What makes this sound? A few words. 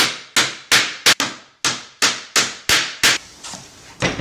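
hand saw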